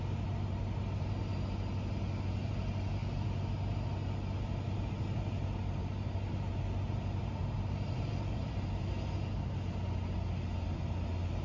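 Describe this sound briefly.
Cessna 172S's four-cylinder Lycoming engine and propeller running steadily, heard from inside the cabin during the approach and landing.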